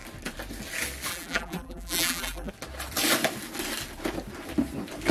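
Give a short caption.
Packing tape being peeled off a cardboard parcel and the cardboard flaps torn open by hand: a series of short ripping and scraping noises.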